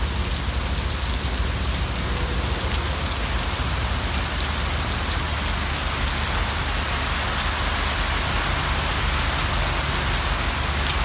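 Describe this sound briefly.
Steady rain falling, a constant patter and hiss with no single drops or events standing out, over a low steady rumble.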